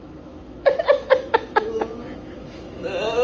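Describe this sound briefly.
A man laughing in short, rapid bursts.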